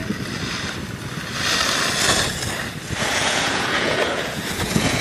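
Wind buffeting the microphone on a moving chairlift: a rough low rumble throughout, with a higher hiss swelling up about one and a half seconds in.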